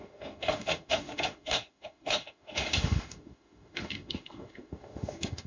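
Screws being driven by hand with a screwdriver to fasten an 80 mm fan into a metal drive enclosure: irregular clicks and short metal scrapes.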